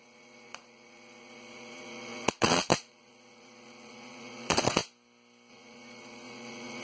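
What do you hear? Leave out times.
High-voltage arcing from a neon sign transformer, crackling in loud bursts.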